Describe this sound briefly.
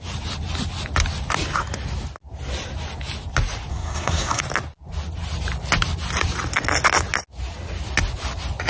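Push pin pricking small holes around the top rim of a thin aluminum drink can to make a can stove: irregular light clicks and scrapes of the pin on the metal, over a low steady rumble.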